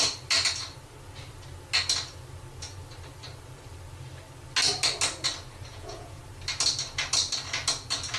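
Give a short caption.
Cupboard doors held by a child lock rattling and clicking as kittens paw and pull at them.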